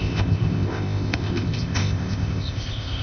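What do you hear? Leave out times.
Young chicks peeping: runs of short, high, falling peeps, over a steady low rumble.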